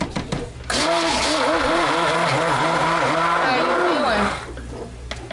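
Stick blender running in raw soap batter for about three and a half seconds, its motor pitch dipping and rising about three times a second as it is worked through the batter, then cutting off. A few sharp clicks and knocks come just before it starts.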